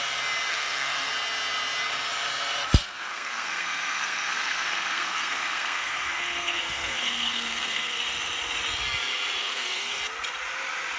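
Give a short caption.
Corded angle grinder running continuously, its abrasive disc cutting through the steel wires of a welded-wire hog panel with a steady whine.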